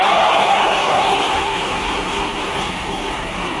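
A large audience clapping, the applause dying away gradually over a few seconds.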